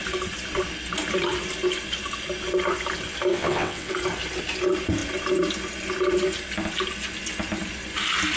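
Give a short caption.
Kitchen faucet turned on, its stream running into a plastic colander of dry beans in a stainless steel sink while a hand stirs the beans. The water gets louder in three stretches, with small clicks and rattles between them.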